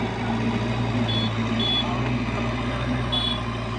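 JCB 3DX backhoe loader's diesel engine running steadily as the machine manoeuvres, with a few short, high beeps at irregular intervals.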